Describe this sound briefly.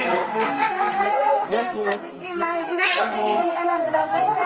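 Several voices talking over one another in lively group chatter.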